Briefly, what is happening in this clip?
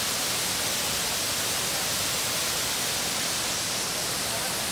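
Waterfall rushing: a steady, even hiss of falling water.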